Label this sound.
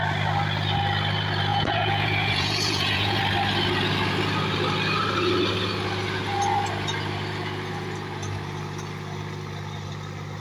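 tractor engine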